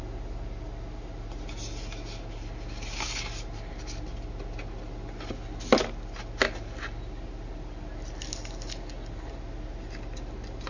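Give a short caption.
Handling of a cardboard flashlight box and its small packaged accessories.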